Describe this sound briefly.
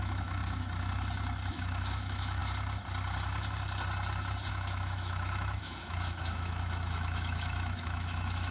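Swaraj tractor's diesel engine running steadily as the tractor drives over dry crop stalks.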